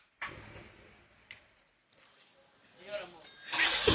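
1990 Cadillac Fleetwood's V8 heard through a noisy exhaust. A short burst of engine sound about half a second in dies away, then it goes nearly quiet until a loud surge of engine sound near the end.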